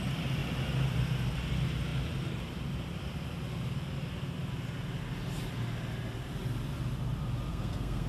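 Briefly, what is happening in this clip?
Steady low rumble of road traffic, a motor vehicle running close by.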